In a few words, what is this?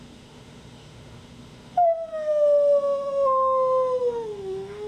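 dog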